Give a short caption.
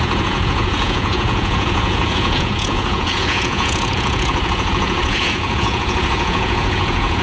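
Swaraj 735 FE tractor's three-cylinder diesel engine running steadily.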